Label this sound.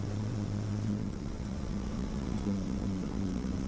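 helicopter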